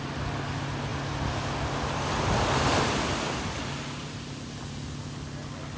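A rush of sea water and wind that swells to a peak about two and a half seconds in and then eases off, over a steady low motor hum.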